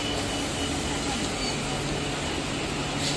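Indian Railways electric multiple unit (EMU) suburban local train moving along the platform: a steady rumble of wheels on rail with a low, even hum that grows clearer about half a second in.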